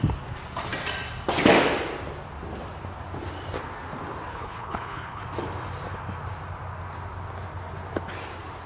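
A few knocks and handling thuds as someone walks across bare concrete floors, with a short rushing noise about a second in, then a steady low hum of room noise with occasional faint clicks.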